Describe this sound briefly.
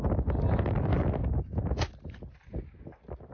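Shotgun shots at clay targets, fired in two pairs.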